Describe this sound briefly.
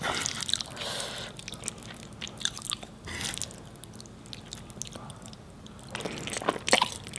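Close-miked eating sounds of saucy instant noodles and cheesy pizza: wet chewing and biting with many short, sharp mouth clicks.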